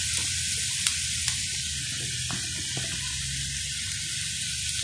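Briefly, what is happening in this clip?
Chopped onions going into hot coconut oil in a pan with green chillies, garlic and curry leaves, sizzling steadily.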